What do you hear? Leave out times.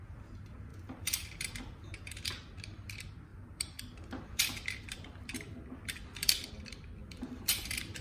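A hand cutting tool snipping and crunching through the jacket and braided shield of a QED audio signal cable, in irregular clusters of sharp clicks with short pauses.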